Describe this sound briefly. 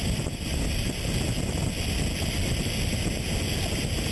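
Nissan GT-R's twin-turbo V6 heard from inside the cabin while lapping a race track.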